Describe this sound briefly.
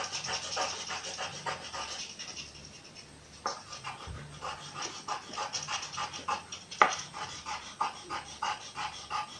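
Coloured pencils scratching on paper in quick back-and-forth colouring strokes, faint.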